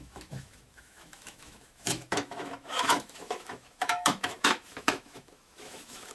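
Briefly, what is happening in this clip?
Irregular knocks, thunks and rustling as a Greenworks cordless electric snow shovel is handled, unboxed from its cardboard packaging and put together, with boots stepping on snow and a wooden floor. The shovel's motor is not running.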